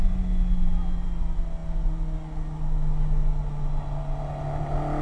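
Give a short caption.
Ferrari 308 GTB's V8 heard from inside the cabin, revving up through the gears and easing off for corners.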